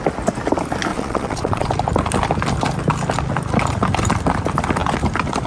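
Hoofbeats of several Marwari horses walking on a dirt track: a steady, uneven patter of many overlapping hoof strikes.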